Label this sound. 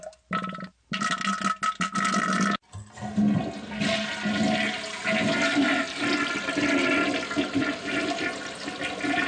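toilet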